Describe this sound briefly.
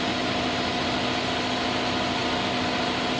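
A motor running steadily, a constant mechanical hum with several fixed tones and no change in speed.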